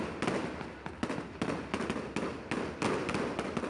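Aerial fireworks bursting overhead in rapid succession: sharp bangs several times a second, with crackling from the bursting stars in between.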